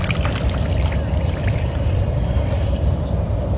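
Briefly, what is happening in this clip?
Bounty Hunter Turbo Buzz buzzbait lure gurgling and splashing as it is retrieved across the water's surface.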